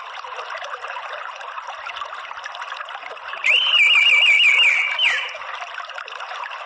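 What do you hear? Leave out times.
Orange-headed thrush giving short, rapid trilling phrases.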